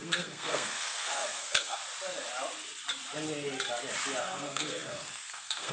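Chopped softshell turtle meat and innards sizzling in a hot metal wok while a metal spatula stirs and scrapes them, with a sharp clink of spatula on wok every second or so.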